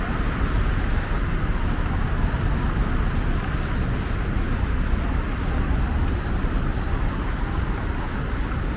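Steady road traffic noise on a busy city street, a continuous low rumble with no single event standing out.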